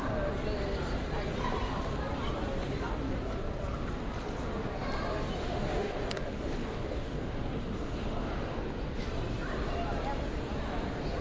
paris, subway station, nation
dense traffic in the afternoon, a train arrives
cityscapes international: socail ambiences and topographic field recordings